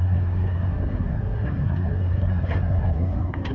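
A steady low mechanical hum, like a running engine, with a few faint, brief clicks scattered through it.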